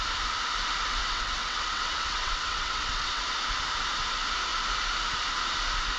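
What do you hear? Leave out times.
Underground waterfall pouring down a mine shaft, a steady rushing hiss that doesn't let up, with a few faint knocks now and then.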